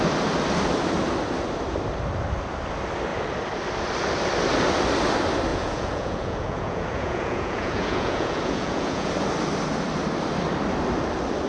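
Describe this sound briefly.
Small surf breaking and washing up onto a sandy beach.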